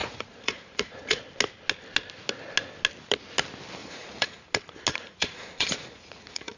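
A wooden baton knocking repeatedly on the spine of a knife, driving it down through an upright stick of wood to split it (batoning). About sixteen sharp knocks, roughly three a second, with a short pause midway, stopping about five and a half seconds in.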